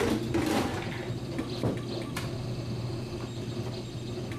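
Light handling clicks and knocks on a workbench, a few in the first second and single ones later, over a steady low electrical hum.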